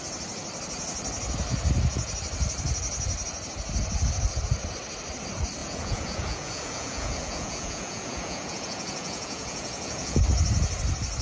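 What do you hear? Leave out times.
Summer insects chirring in a steady, finely pulsing high drone, with low rumbles that come and go several times.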